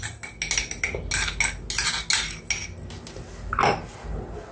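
A spoon clinking and scraping against small ceramic ramekins as sugar is mixed into bread yeast: a quick run of light clinks, then one louder clink nearly four seconds in.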